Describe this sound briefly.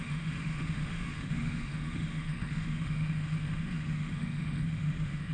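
Car driving along, heard from a camera on its roof.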